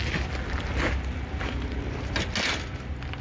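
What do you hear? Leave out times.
Footsteps and handling noise while walking, with scattered knocks and clicks.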